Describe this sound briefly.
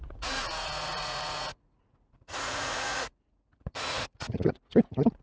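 Cordless drill running in short bursts, about five of them, each at a steady speed, as it drills out rusted screws whose heads have stripped on an old Weller Instant Heat soldering gun.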